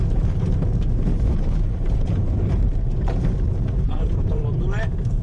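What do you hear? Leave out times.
Fiat Bravo driven fast on a gravel road. It is first heard from outside, swelling and fading as it slides past.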